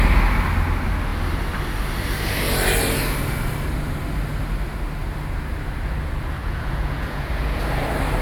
Beitou, Taipei - Traffic
Traffic, Sitting on the ground, Sony PCM D50 + Soundman OKM II